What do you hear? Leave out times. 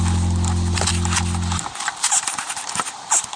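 Irregular metallic clicks and taps of a wrench being used to tighten the plugs on a mini excavator's travel motor after a gear-oil change.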